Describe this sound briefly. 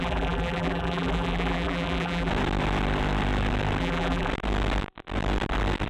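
Motor and propeller of an FPV model plane heard through its onboard camera's microphone: a loud, distorted, steady drone.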